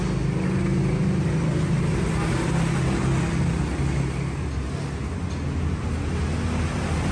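An engine running steadily with a low hum, which drops in pitch about halfway through.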